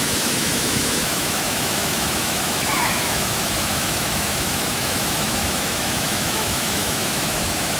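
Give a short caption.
Aasleagh Falls, a wide waterfall pouring over a rock ledge into a pool, rushing steadily.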